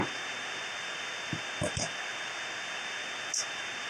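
A few faint, short clicks scattered over quiet room hiss, with a slightly longer one near the end.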